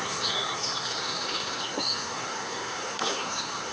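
Honeybees buzzing steadily around an opened hive, with a songbird's short chirps and a quick high trill in the background about a second in. There is one sharp click a little after three seconds.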